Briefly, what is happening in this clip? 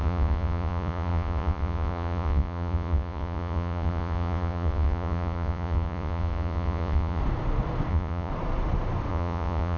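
Honda CBR500R's parallel-twin engine running at road speed under heavy wind buffeting on the microphone.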